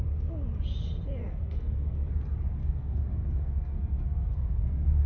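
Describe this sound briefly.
Car cabin noise while driving on a highway.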